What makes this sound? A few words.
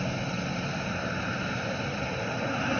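traffic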